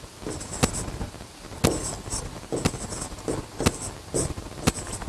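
Handwriting: scratchy writing strokes with a sharp tap roughly once a second.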